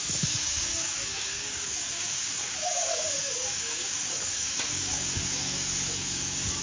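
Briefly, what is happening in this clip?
Paint spray gun spraying candy blue-tosca paint onto a silver-based motorcycle body panel, a loud steady hiss of atomising air.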